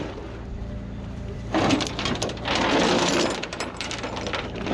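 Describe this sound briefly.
Rollback tow truck's engine running steadily, with irregular metal clanks and scraping from the burned-out car wreck being handled on the tilted bed.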